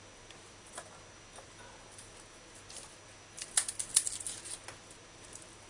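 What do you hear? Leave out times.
Small kitchen knife scraping and nicking garlic cloves as they are peeled and their ends trimmed by hand: scattered light clicks and scrapes, some in short clusters, over a faint steady low hum.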